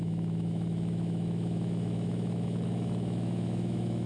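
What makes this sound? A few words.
airplane engine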